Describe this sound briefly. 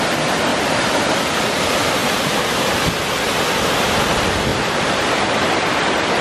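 Mountain stream rushing and splashing over rocks and a small stone weir below a waterfall, a loud steady roar of water.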